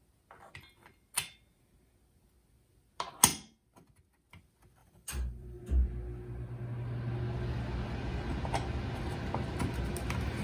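Steel coil springs clicking against the metal housing of a dual-clutch transmission torque damper as they are handled and seated, a few sharp clicks in the first half with the loudest about three seconds in. About halfway through, a steady low hum with a hiss starts and keeps going.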